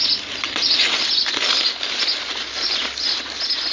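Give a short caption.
A small bird chirping over and over in short high notes, with a few sharp clicks.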